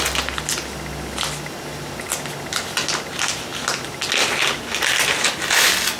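Small clear plastic bag of nails crinkling as it is handled and nails are taken out, in short scattered rustles and clicks that grow louder and busier in the last couple of seconds.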